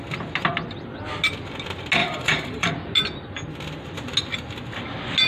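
Steel spanners and wrenches clinking and knocking against each other and the tractor's metal, in scattered sharp clicks with a quick rattle of several near the end.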